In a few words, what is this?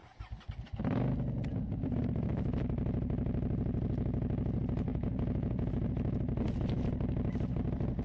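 motorcycle engine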